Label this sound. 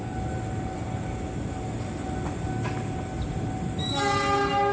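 train horn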